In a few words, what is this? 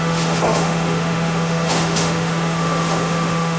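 pet feeder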